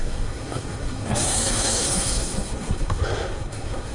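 One quiet breath out through the nose, lasting over a second, about a third of the way in. Faint small clicks and rustles of gloved hands working the coyote's ear hide follow near the end.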